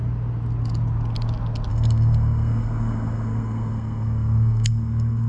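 A steady low motor hum throughout, with light clicks of fishing line and tackle being handled about a second in, and one sharp snip near the end: line clippers cutting the tag end of a uni knot.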